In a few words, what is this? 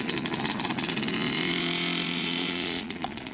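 motorcycle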